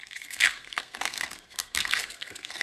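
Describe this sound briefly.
Foil wrapper of a Panini Prizm basketball card pack crinkling and crackling as it is pulled open by hand and the foil is peeled back, a dense run of irregular crackles throughout.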